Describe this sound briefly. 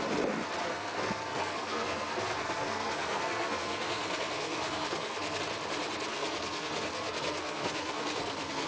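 Hotpoint Ultima WT960 washing machine spinning a load of towels with its door open, the drum and motor running loud and steady.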